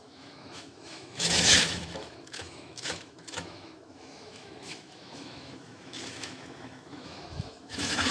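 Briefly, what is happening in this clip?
Clattering and rustling of things being handled on a kitchen counter.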